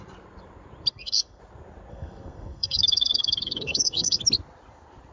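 European goldfinch singing: a short chirp about a second in, then a twittering phrase that opens with a fast run of repeated notes and breaks into quicker varied twitters, ending about four and a half seconds in.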